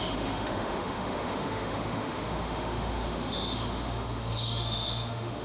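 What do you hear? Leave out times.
Steady low background rumble.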